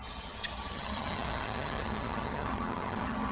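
A road vehicle passing outside, a rushing rumble that grows steadily louder, with a single sharp click about half a second in.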